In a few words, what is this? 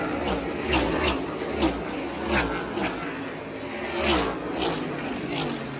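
race car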